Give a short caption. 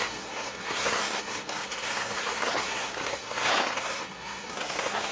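PVC and sauna-suit fabric rustling and crinkling as the wearer moves and adjusts the outfit, in uneven swishes of varying loudness.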